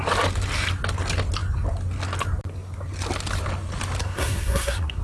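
Close-up chewing and biting of raw bigfin reef squid sashimi: a handful of short, soft crunches about a second apart, over a low steady hum.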